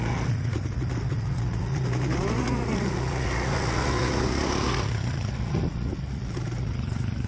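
Off-road riding noise from an electric scooter and a Suzuki KingQuad ATV running together on a dirt track: a steady motor drone with a low hum, wind on the microphone, and a brief rise and fall in pitch about two and a half seconds in.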